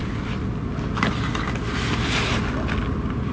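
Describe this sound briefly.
Soil being scooped with a hand trowel and pressed down by gloved hands around a seedling in a pot cut from a metal gas bottle: irregular crunching and scraping, with a few sharp clicks.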